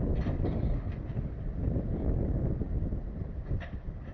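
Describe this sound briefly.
Wind buffeting the microphone.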